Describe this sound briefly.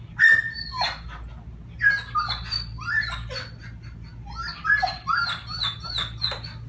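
A dog whining and whimpering.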